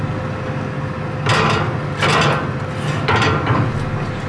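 Three short scrapes, about a second apart, as a wooden spatula works fish steaks over on a hot oven's wire grill rack. A steady low hum runs underneath.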